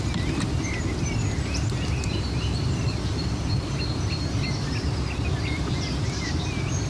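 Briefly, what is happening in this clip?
Autumn nature ambience: birds chirping in short notes over a steady low rumble, with faint scattered clicks.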